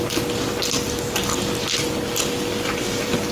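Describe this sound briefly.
Close-up chewing of a mouthful of rice and curry.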